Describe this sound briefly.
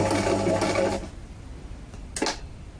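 Vintage electric sewing machine stitching a seam.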